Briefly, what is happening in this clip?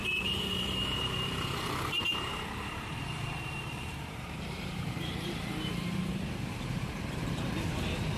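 Road traffic passing: motorbike and car engines and tyre noise.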